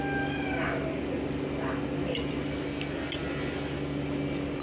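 A metal fork clinks against a soup bowl about three times in the second half, over a steady low hum.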